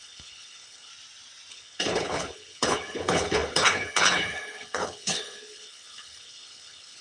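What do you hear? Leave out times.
Flat metal spatula scraping and clanking against a wok while stirring diced carrots. It comes in three spells of knocks with a short metallic ring.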